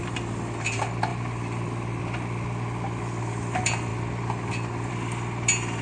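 Kubota K008 mini excavator's diesel engine running steadily, with a handful of sharp clicks and knocks as the bucket works among the roots of a bush, the loudest about five and a half seconds in.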